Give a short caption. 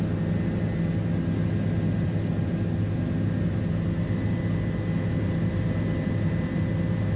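Helicopter in flight heard from inside the cabin: a loud, steady drone of engine and rotor, with a steady high whine on top.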